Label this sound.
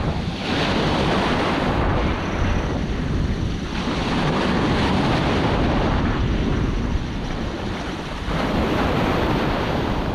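waves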